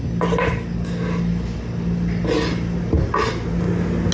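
A few light knocks and scrapes of a metal spoon against a wooden cutting board and a ceramic bowl as grated boiled egg is scraped into the bowl, the strongest knock about three seconds in, over a steady low hum.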